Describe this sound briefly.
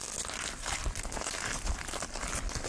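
Cocomo Slime's 'Big Milk Mini Melts' slime being squished and pressed by hand, giving a dense run of crackling, popping clicks.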